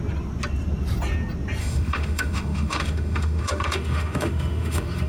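Irregular metallic clicks and clinks of a socket with a T45 Torx bit turning the oil drain plug of a Maruti Suzuki Ciaz, loosening it to drain the engine oil. They sound over a steady low hum.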